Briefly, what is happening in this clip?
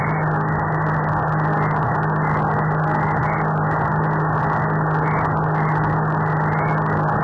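Powerboat engine running loud and steady at a constant pitch while the boat is under way, heard from on board.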